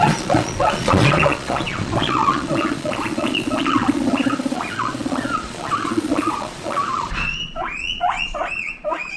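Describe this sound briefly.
Guinea pigs wheeking.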